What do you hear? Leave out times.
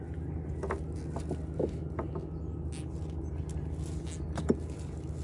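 A boat engine running steadily at a low, even hum, with light scattered clicks and scrapes of a nylon gill net being handled as fish are picked out of it.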